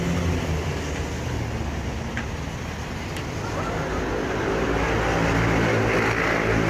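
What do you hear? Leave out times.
Road traffic running steadily, with a low engine hum.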